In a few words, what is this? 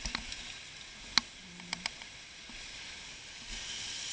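bicycle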